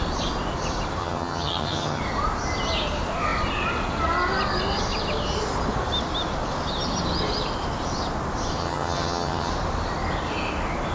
Egenolfstraße, Limburg an der Lahn, Deutschland - Sonntagmorgenstimmung
Landkreis Limburg-Weilburg, Hessen, Deutschland, 15 May 2022